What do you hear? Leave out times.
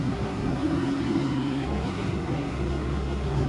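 Heavy machinery running inside a railway tunnel under construction: a steady, loud drone with a deep hum and several steady engine-like tones.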